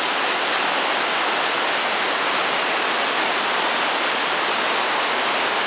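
Shallow creek water rushing over rocks, a steady, even hiss.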